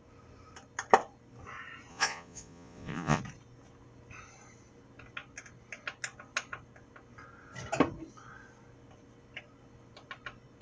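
Light clicks and taps of spice containers and a measuring spoon being handled, with a few louder knocks and runs of quick ticks in the middle and near the end.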